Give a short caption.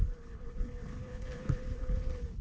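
A flying insect buzzing close by.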